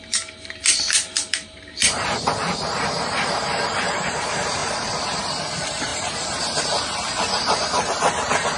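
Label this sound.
hairdryer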